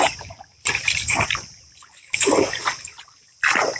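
A wooden paddle dipping into and pulling through calm canal water from a small boat, splashing with each stroke, about four strokes roughly a second and a half apart.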